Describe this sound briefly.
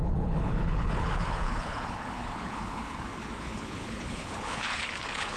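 A car on the road.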